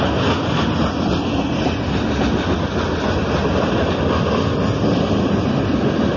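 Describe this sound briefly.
Freight train cars, covered hoppers and tank cars, rolling steadily past on steel wheels over the rails.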